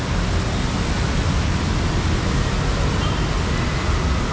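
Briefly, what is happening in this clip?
Steady street noise of traffic on a rain-wet road: a constant hiss of tyres on wet asphalt over a low rumble of engines.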